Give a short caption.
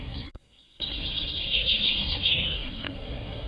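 Songbirds singing over a steady low background hiss.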